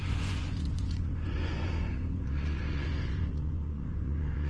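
A small engine running steadily at idle, with a rasping, scraping stroke repeating about once a second over it.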